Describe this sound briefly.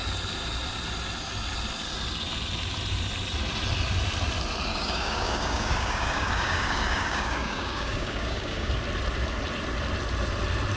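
Garden-hose water rushing through a homemade sluice box's PVC spray bars and washing down the sluice over its ribbed mat: a steady rush that grows louder.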